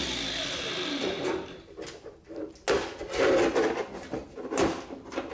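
Cordless angle grinder spinning down with a falling whine after cutting a tin can, then thin tin cans knocking and clattering together several times as they are handled and fitted one into another.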